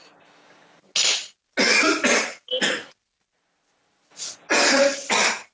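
A man coughing in two fits of several harsh coughs, set off by a taste of very spicy kimchi stew.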